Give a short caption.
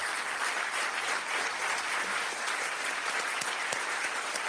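A large audience giving a long standing ovation.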